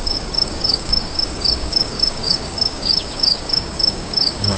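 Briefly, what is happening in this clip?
Crickets chirping faintly in a quick, regular rhythm over a steady high-pitched trill.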